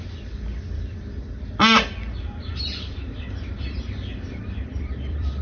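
A single short, loud honking call from an Indian peafowl about two seconds in, over a low steady rumble.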